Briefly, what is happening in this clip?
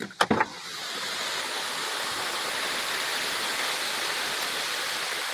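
Strong storm wind heard through the open window of a parked pickup.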